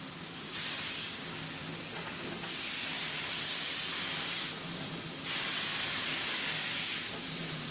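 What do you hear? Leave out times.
Mazak Optiplex 3015 fiber laser cutting 0.8 mm stainless steel with nitrogen assist gas: a loud, steady hiss of gas and cut that briefly dips and swells several times. A faint, steady high whine runs over it.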